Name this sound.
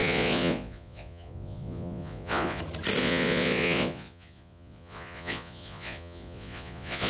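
pneumatic tool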